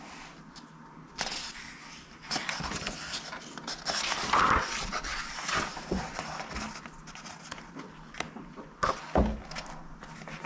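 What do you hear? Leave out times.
Pages of a softcover cookbook being turned by hand: repeated paper swishes and rustles with light taps as pages flip over and settle.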